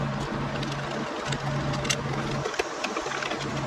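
Hand screwdriver turning screws out of a car radio's metal mounting bracket, giving scattered light metallic clicks and scrapes over a steady low hum.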